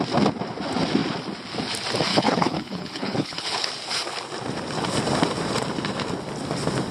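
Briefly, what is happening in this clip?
Sudden storm wind gusting against the microphone while a collapsed nylon dome tent flaps and rattles around the camera.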